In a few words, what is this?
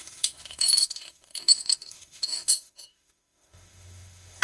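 metal clinking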